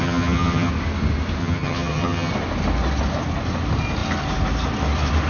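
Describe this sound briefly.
Steady din of heavy construction machinery: a crawler bulldozer's diesel engine working under load as it pushes soil and rock, with a wheel loader and a dump truck running nearby.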